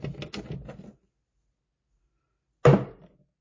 Sound effects > Objects / House appliances
OBJHsehld-Samsung Galaxy Smartphone, CU Paint Can, Lift, Set Down Nicholas Judy TDC
A paint can lifted and setted down.